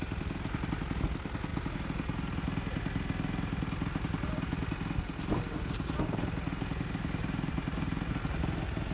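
Off-road motorcycle and quad engines running at low revs and idling, a steady rapid chug with no revving.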